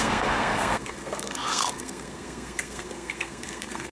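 About a second of steady outdoor street noise, then a cut to a quiet room with scattered small crunches and clicks of someone chewing food, the loudest just under two seconds in.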